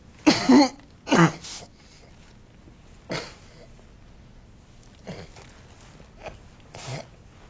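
A man's strained groans and grunts in short bursts during the first second and a half, then single heavy breaths about every two seconds.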